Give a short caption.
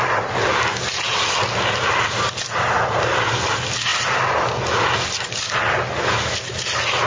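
Dry, powdery dirt crumbled in the hands and poured back into a metal tub.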